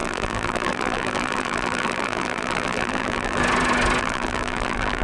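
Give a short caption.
Massey Ferguson tractor's diesel engine running steadily, with a low hum that fades in and out.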